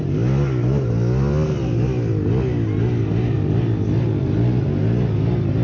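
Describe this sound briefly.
Dirt bike engines revving up and down over and over, their pitch rising and falling, as the bikes are worked through deep mud.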